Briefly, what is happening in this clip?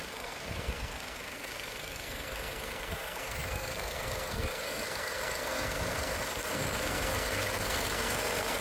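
Mercedes-Benz Actros 1843 truck's 12.8-litre straight-six diesel idling steadily, with a few brief knocks along the way.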